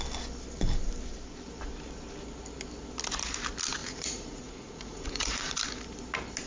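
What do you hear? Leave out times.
Metal spring-loaded cookie scoop clicking and scraping as it portions and releases mounds of cookie dough onto a baking sheet.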